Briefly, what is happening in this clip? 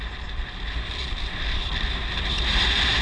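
Wind buffeting the microphone during a road ride: a constant low rumble.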